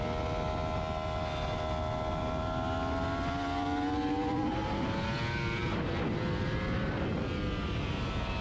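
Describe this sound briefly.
Yamaha R1 inline-four sportbike engine at racing speed.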